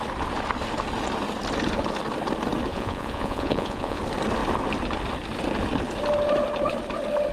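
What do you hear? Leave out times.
Mountain bike being ridden along a dirt trail: steady rolling tyre and rattle noise with wind rumble on the microphone.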